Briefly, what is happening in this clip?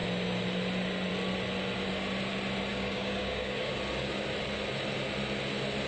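Opel Corsa D 1.4 turbo four-cylinder petrol engine running under load on a roller dynamometer, its pitch climbing slowly and steadily as the revs rise through a long power run.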